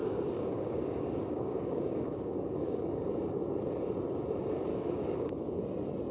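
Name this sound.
furnace burner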